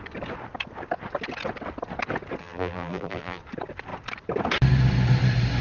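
Small irregular clicks and taps of hand work in the engine bay. About four and a half seconds in, a freshly rebuilt 351 Windsor (5.8 L small-block Ford V8) starts running at a steady idle.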